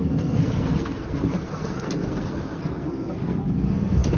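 Center-console motorboat under way: a steady low engine rumble with wind buffeting the microphone and water rushing past the hull. A sharp tick near the end.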